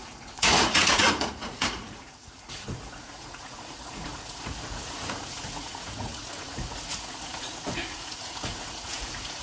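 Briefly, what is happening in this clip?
Gnocchi and green peas pan-frying in a nonstick skillet with a faint, steady sizzle.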